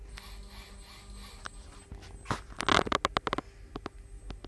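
A hand rubbing and clicking at the front of a metal control panel: a rub about three seconds in, then a quick run of small clicks, over a faint steady hum.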